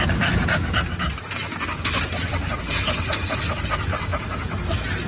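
A dog panting quickly and steadily.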